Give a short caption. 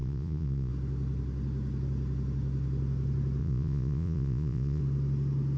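The Cummins ISX 525 hp straight-six diesel of an International ProStar dump truck, heard from inside the cab, running under load with about 32 tons of gravel aboard.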